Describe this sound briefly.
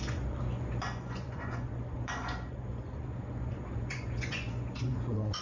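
Metal spoons and chopsticks clinking and scraping against a frying pan and small bowls as food is scooped up, in scattered short clicks.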